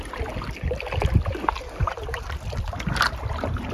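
Canoe being paddled on calm water: soft paddle dips and water trickling along the hull, over a low wind rumble on the microphone, with one louder tap about three seconds in.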